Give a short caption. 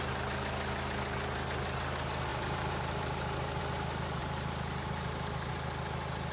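Hyundai Terracan 2.9 CRDi four-cylinder common-rail diesel idling steadily, heard with the bonnet open.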